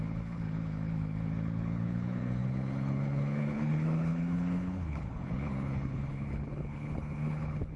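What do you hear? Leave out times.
Yamaha Tracer motorcycle engine running on the road, heard from the rider's helmet.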